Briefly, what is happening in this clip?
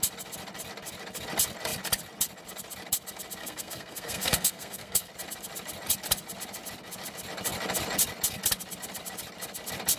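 Antique single-cylinder, hopper-cooled stationary gas engine running with its twin flywheels turning.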